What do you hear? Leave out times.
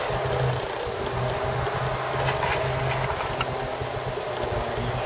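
A plastic solar charge controller handled in the hands.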